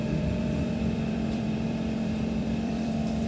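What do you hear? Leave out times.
Inside a Kawasaki–Kinki Sharyo C151 MRT train carriage.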